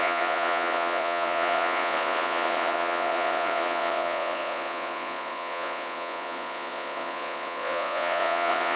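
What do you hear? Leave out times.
Car driving, heard from inside the cabin: steady road noise with a whine that slowly rises and falls in pitch as the speed changes.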